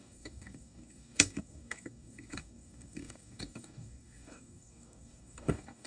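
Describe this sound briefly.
Irregular clicks, taps and knocks of a plastic toy train chassis and small parts being handled and set down on a hard workbench.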